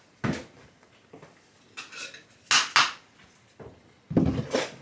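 Hand tools and a wooden board clattering on a workbench as they are picked up and moved: a few separate sharp knocks, then a quicker run of knocks and rattles near the end.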